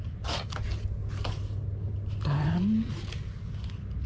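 Fishing line being drawn off the spool of a Shimano Plays 3000 electric reel by hand, heard as a few short scratchy draws, over a steady low hum. A brief rising voice-like sound comes about two seconds in.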